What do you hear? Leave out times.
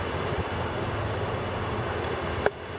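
A steady low mechanical hum.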